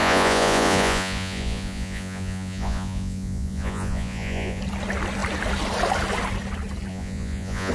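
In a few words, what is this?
sea waves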